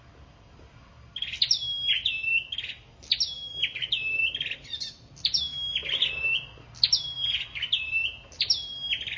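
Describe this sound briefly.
Caged sâu đầu đỏ songbirds singing against each other in a contest.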